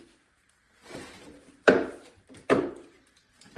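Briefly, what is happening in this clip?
Cordless drill-driver driving in the screws that hold the plastic cover of an electrical distribution board.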